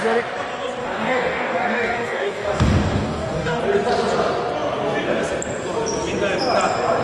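Basketball hall during a stoppage in play: players' voices echo in the large gym, with knocks of a basketball on the hardwood floor and a low thud about two and a half seconds in. Short high squeaks come near the end.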